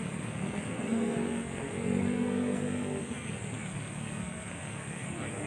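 Road traffic: a vehicle engine running nearby, its hum swelling for a moment about one and a half seconds in, over a steady street noise.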